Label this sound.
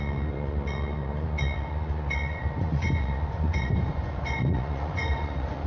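train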